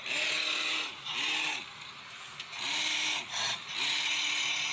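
Tube-well drilling rig working in repeated bursts, about four in all, each a loud hiss with a whine that rises and then falls, as water spray blows up out of the borehole.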